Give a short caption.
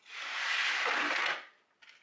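Potted houseplants being handled on a shelf.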